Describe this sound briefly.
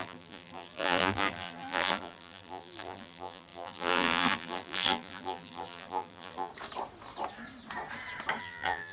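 Fresh cabbage being sliced with a curved knife: crisp crunching and cutting clicks throughout.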